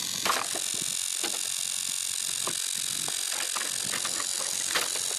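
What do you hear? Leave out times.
A small electric motor, likely on the crashed RC plane, gives a steady high whine with hiss.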